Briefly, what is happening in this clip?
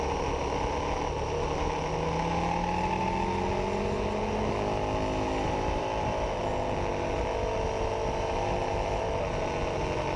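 KTM 1190 Adventure's V-twin engine, fitted with an aftermarket Wings exhaust, running at a steady cruise of about 100 km/h with wind noise over the microphone.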